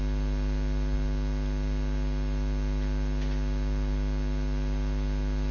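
Steady electrical mains hum in the recording, a constant low buzz with many evenly spaced overtones.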